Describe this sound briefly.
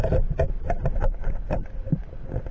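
Underwater noise from a diver moving along rocky bottom.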